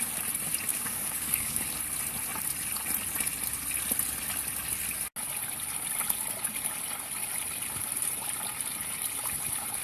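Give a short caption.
Water trickling and splashing steadily into a garden goldfish pond, a continuous even rush.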